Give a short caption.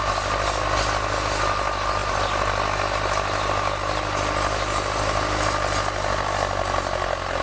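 Diesel tractor engine running steadily under load as it pulls a cultivator through dry soil.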